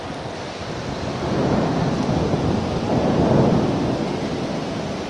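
Rainwater pouring in through the ceiling during a heavy rainstorm: a steady rushing noise that swells louder from about one and a half to four seconds in.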